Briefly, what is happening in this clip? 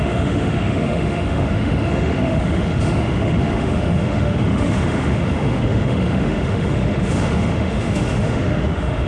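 A large vehicle running.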